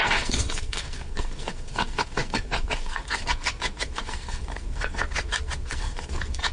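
Paper rustling as a sheet of cardstock is handled, then a round-tipped hand tool dabbing and rubbing on a small piece of cardstock on a cutting mat, making quick, uneven taps several times a second.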